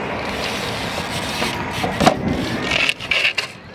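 BMX bike rolling over rough asphalt, with one sharp knock a little past two seconds in and a brief scrape about a second later.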